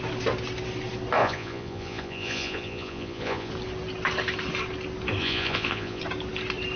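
People eating corn on the cob: wet chewing and biting sounds, with a few small clicks and one sharp knock about a second in, over a steady low hum.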